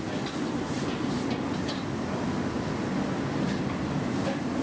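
Stir-frying in a wok on a high-flame wok burner: a steady rush of burner noise and sizzling, with the metal ladle clanking against the wok a few times.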